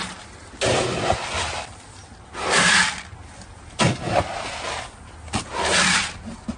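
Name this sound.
pouring feed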